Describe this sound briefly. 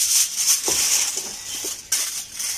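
Plastic bag crinkling and rustling as it is handled on a table.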